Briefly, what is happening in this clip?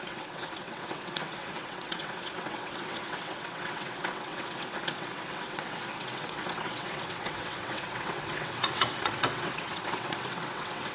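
Mẻ (Vietnamese fermented rice paste) sizzling in oil in a small frying pan over a gas flame.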